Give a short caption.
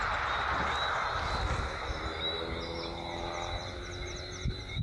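Evening chorus of whistling frogs: many high, repeated chirps blend into a steady shrill tone.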